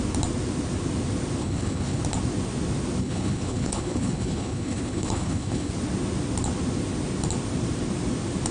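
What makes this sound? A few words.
computer mouse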